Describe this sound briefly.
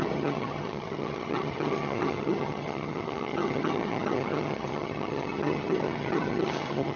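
Train of high-capacity parcel vans passing at speed, their wheels clattering over the rail joints in quick clusters of clicks that repeat van after van over a steady rolling rumble.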